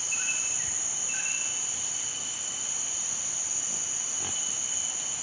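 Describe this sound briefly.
Steady, high-pitched drone of a tropical forest insect chorus, with short chirping notes repeated in several bouts over it.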